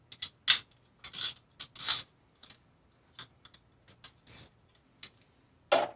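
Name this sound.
ratchet wrench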